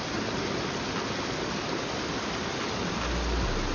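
Small waterfall on a mountain creek: water pouring over a low rocky drop into the pool below, a steady rushing splash. A deep low rumble comes in near the end.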